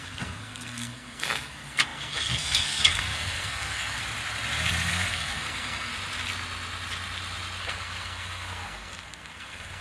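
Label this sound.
car engine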